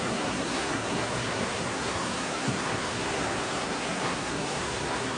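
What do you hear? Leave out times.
Steady rush of water pouring through the millrace beneath the mill's wooden waterwheel.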